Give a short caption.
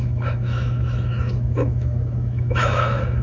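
A man's heavy breaths and sighs, about five in all, over a steady low hum.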